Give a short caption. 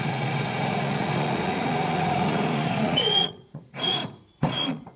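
Power drill running steadily under load as it bores a hole.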